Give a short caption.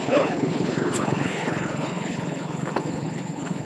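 Outdoor ambience with background voices and a steady high-pitched whine.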